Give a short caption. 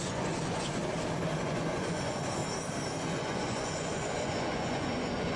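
Steam locomotive whistling.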